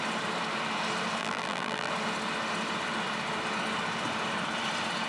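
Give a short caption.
Claas Jaguar 970 forage harvester chopping maize with its Orbis 750 header, blowing the chopped crop up its spout into a trailer alongside. Its engine runs steadily under load, with a steady high whine over the machine noise throughout.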